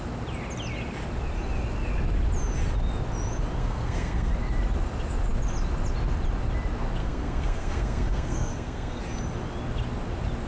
Soundscapes > Urban
Early morning on a coastal island residential street. Birdsong and insects, passing traffic, weed eater, yard work, 7:30AM.